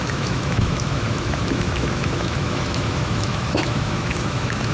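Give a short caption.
Maltipoo puppies licking each other's faces: a run of small wet licking and smacking clicks over a low steady hum.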